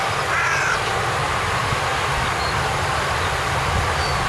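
Distant Boeing 737's jet engines running as the airliner rolls along the runway: a steady low rumble with a hiss above it. A bird calls briefly about half a second in.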